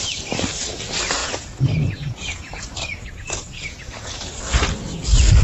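Footsteps on dry ground with scattered clicks and crackles, short high bird chirps in the first half, and a couple of low thumps, the louder one near the end.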